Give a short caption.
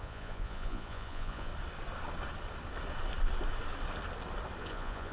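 Sea water washing and splashing against concrete breakwater blocks, with wind rumbling on the microphone.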